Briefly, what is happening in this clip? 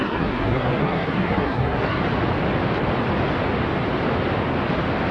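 Steady, even hiss with no tone, rhythm or separate sounds in it.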